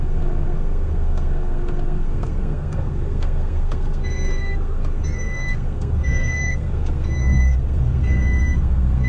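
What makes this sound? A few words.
garbage truck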